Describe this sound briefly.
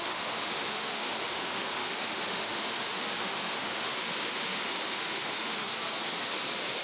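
Steady, loud rushing noise with no clear tone, even and unbroken throughout.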